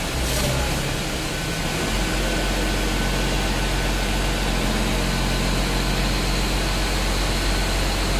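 Telescopic truck crane's diesel engine running steadily; about two seconds in its low rumble rises and holds at a higher level as the crane takes up the load.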